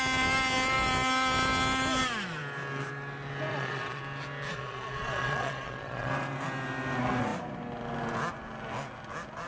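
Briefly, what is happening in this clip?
Small gasoline two-stroke engine of a 1/5-scale RC dragster idling.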